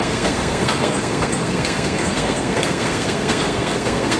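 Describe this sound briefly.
NYC Subway R68A train running past.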